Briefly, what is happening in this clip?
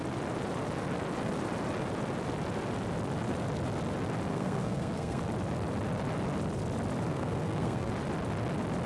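Tour helicopter in flight, its engine and rotor noise heard from inside the cabin as a loud, steady rush.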